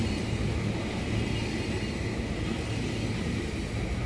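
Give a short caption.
Container freight train wagons rolling past close by: a steady, loud rumble and clatter of wheels on the rails.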